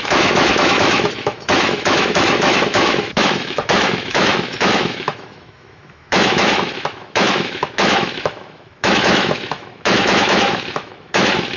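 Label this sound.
rifle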